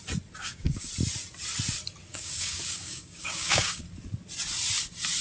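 Dry straw bedding rustling in repeated bursts as hands rummage through it, with a few soft thumps.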